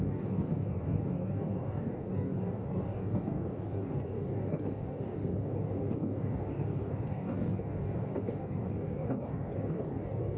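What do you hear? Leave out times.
Steady running noise heard inside the cabin of a KiHa 185 series diesel railcar at speed: a low, even rumble of engine and wheels on rail, with scattered light clicks throughout.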